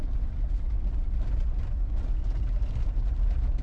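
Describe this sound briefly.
Troller 4x4 driving on a rough dirt road: a loud, steady low engine and road rumble, with frequent small knocks and rattles from the bumps.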